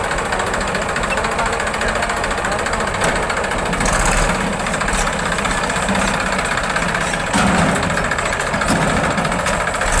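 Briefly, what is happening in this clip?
Diesel engines of a Massey Ferguson tractor and a JCB backhoe loader running steadily.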